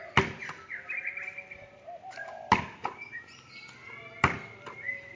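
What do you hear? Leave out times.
A basketball being bounce-passed on a concrete court.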